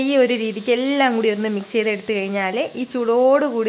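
A woman talking over curry leaves and dried red chillies sizzling in hot oil in a kadai as a tempering, stirred with a wooden spoon. Her voice is the loudest sound throughout.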